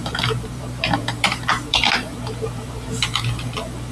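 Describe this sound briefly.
Computer keyboard being typed on: faint scattered keystrokes in short runs with pauses between them, over a faint steady low hum.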